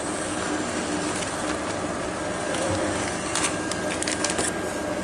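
FRM-980 continuous band sealer with date printer running steadily with a hum. About three seconds in, a clear plastic bag crinkles briefly as it is handled.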